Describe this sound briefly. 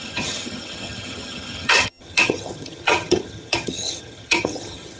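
Wooden spoon stirring whole hawthorn berries in liquid in a metal jam pan.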